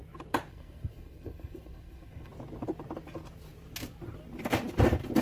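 Clicks and light knocks of a screwdriver and plastic parts inside a Saeco Xsmall espresso machine being taken apart, then a cluster of louder thumps and rattles near the end as the machine's plastic housing is gripped and shifted.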